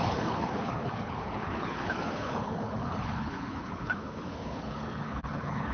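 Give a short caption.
Road traffic on a busy multi-lane street, cars passing steadily.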